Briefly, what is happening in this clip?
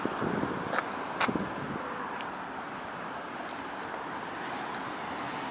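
Steady background noise of distant road traffic.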